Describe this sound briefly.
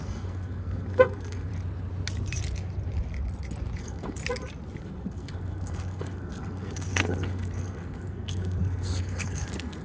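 Keys jingling on a neck lanyard in scattered small clicks over a steady low hum.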